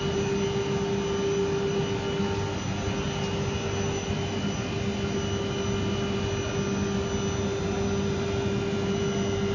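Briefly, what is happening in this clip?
Machinery of a PVC marble sheet production line running: a steady industrial drone with a constant mid-pitched hum and fainter steady whines above it.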